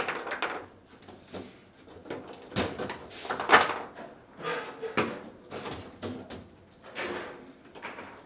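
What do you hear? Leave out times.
Table football (foosball) in play: the ball struck by the plastic figures and the rods worked by the players, giving a run of irregular sharp knocks and clacks with a few louder hits.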